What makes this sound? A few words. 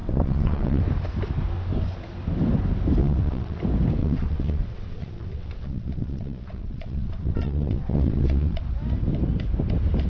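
teapot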